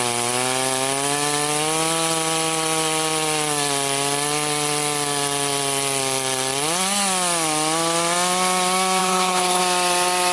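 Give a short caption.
Farmertec Holzfforma G660 two-stroke chainsaw running at full throttle while cutting deep into a large dry hardwood log.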